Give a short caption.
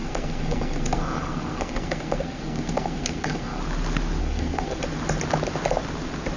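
Computer keyboard being typed on: faint, irregular keystrokes with short pauses between them.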